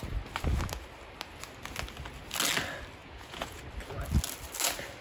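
Birch bark being pulled and torn from a tree by hand: scattered crackles and two louder short rips, the first about two seconds in and the second near the end, amid rustling in the brush.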